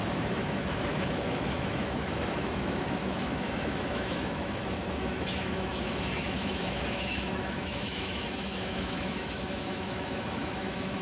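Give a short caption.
Autorack cars of a BNSF freight train rolling past close by.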